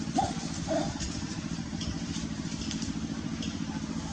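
An engine running at a steady idle, with two brief higher calls about half a second and a second in.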